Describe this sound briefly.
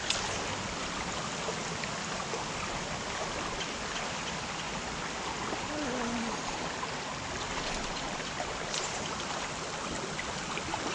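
Creek water flowing steadily around the angler.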